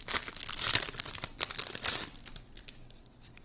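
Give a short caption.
Thin clear plastic packaging bag rustling and crackling as it is handled, opened and a microfiber cloth pulled out.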